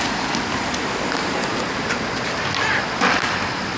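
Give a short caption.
Street traffic noise as a car drives past, with a few short sharp sounds scattered through it.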